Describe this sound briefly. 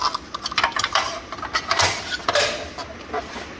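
Hard plastic clicks and knocks as the black plastic cover of a Brother HL-L2321D laser printer's laser scanner unit is fitted back into place by hand.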